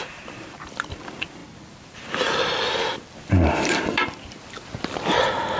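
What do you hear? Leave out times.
Close-miked chewing and biting of grilled pork steak and a fresh lettuce wrap, with irregular crunches.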